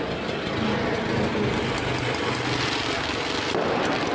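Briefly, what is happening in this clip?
Aerial fireworks shells bursting overhead.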